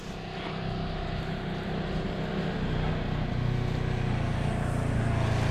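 Ranger XP side-by-side utility vehicle's engine running steadily as it drives up, growing louder as it approaches.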